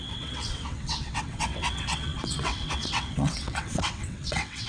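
Small dog panting in quick, short breaths, with a single sharp click about four seconds in.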